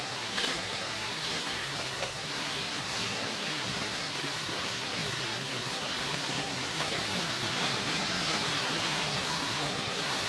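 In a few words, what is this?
rushing water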